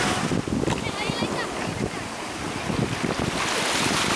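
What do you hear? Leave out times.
Wind buffeting the microphone, with small waves washing in shallow seawater.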